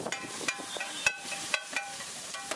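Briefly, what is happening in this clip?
Metal spatula chopping and scraping a scrambled egg mixture on a large flat iron griddle (tawa), in several quick runs of ringing metallic strikes, over steady sizzling of egg frying in oil.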